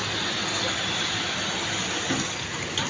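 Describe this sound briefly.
Steady airport apron noise from aircraft and ground equipment, with sharp clanks of footsteps on a metal boarding staircase.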